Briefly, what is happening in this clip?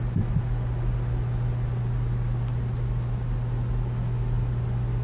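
A cricket trilling steadily in a high, evenly pulsing tone over a low steady hum.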